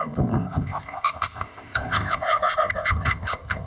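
A rapid string of short, high clucking calls starting about halfway through and repeating several times a second, over some low rumbling noise in the first second.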